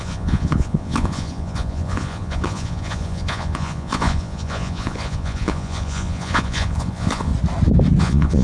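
Tennis rally on a hard court: rackets striking the ball and the ball bouncing, heard as a string of sharp pops at uneven intervals of about half a second to a second. A low rumble comes in near the end.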